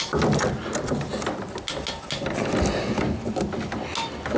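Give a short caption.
PEX water tubing being handled and fed through wooden ceiling joists: irregular rubbing and knocking of plastic pipe against wood.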